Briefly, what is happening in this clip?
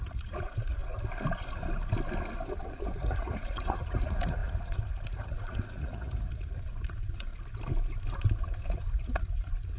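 Water sloshing and gurgling around a camera held just below the sea surface, over a steady low rumble with many small scattered clicks.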